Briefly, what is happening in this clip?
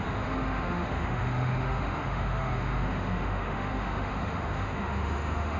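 Diesel engines of long-distance coaches running and manoeuvring at low speed.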